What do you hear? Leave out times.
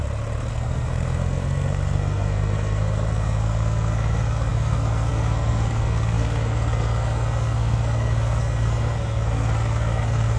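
Tractor diesel engines of a Swaraj 735 FE and a Mahindra B275 working hard under load while towing a tractor and loaded trolley out of sand.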